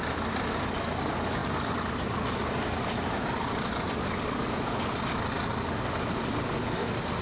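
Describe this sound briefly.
Diesel locomotive engine working hard at full power ('thrash'): a loud, steady engine note with a deep, even drone.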